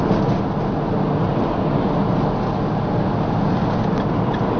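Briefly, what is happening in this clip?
Steady road and engine noise of a motorhome driving at motorway speed, heard from inside the cab: an even rumble of tyres and running gear.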